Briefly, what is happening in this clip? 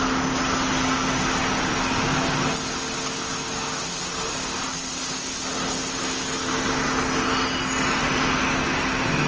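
Tile-making plant machinery running with a steady hum.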